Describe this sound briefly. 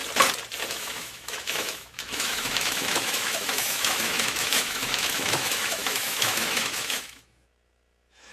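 Black plastic bin bags rustling and crinkling as someone lying among them shifts about, with a few sharper crackles along the way.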